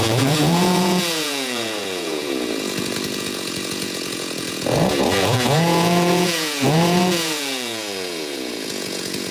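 Stihl MS 381 two-stroke chainsaw engine idling and revved to full throttle three times, each rev held briefly and then dropping back to idle, before the engine is switched off just before the end. It runs cleanly after its carburetor was cleaned.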